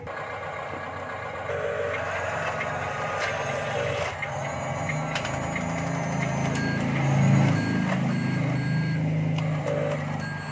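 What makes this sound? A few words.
reversing beeper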